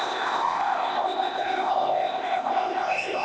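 Wrestling shoes squeaking on the vinyl mat as the wrestlers scramble: a quick string of short squeaks from about a second in, over the general noise of a gym.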